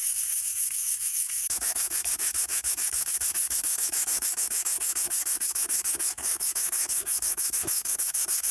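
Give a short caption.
Sandpaper rubbed by hand over metal parts, in quick back-and-forth scratchy strokes.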